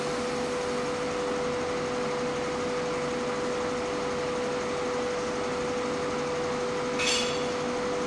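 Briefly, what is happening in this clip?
SS8 electric locomotive's auxiliary machinery starting up.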